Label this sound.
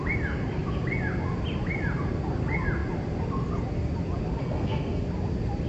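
bird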